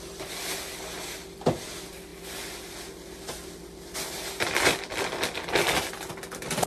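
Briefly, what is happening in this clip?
Kitchen handling sounds: scattered sharp knocks and clacks of things being set down and doors or packaging handled.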